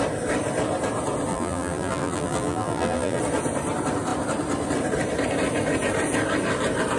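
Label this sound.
gas torch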